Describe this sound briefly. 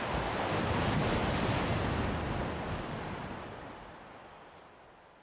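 A soft rushing noise.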